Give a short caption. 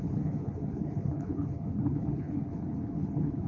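Airbus A320 cabin noise during descent: a steady rumble of engines and airflow, heard inside the cabin.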